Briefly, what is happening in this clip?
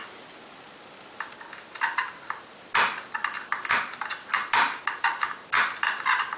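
Steel picking tools clicking and clinking against an Auno 6+6 lever lock's steel case and parts.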